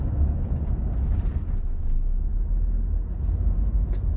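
Heavy truck's diesel engine pulling hard in third gear up a steep hill: a steady low rumble, with a few sharp clicks.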